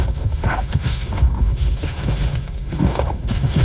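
Scattered light knocks, clicks and rustling of objects being handled and moved about, a little busier near the end.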